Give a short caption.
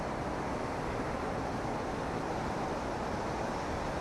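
Pilatus PC-12 NG's single Pratt & Whitney PT6A turboprop, a steady distant rush as the aircraft rolls out along the runway after touchdown.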